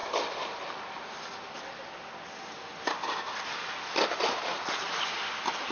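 Tennis balls being hit by rackets and bouncing on the court during a rally. There are a few sharp pops at uneven gaps: one at the start, then a cluster after about three seconds. Each pop echoes briefly in the large air dome.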